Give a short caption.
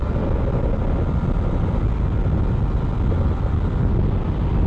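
Yamaha MT-15's single-cylinder engine under full throttle in a drag run.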